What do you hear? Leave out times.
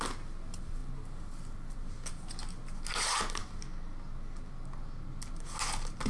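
Plastic shrink-wrap and foil trading-card pack wrappers being torn open and crinkled.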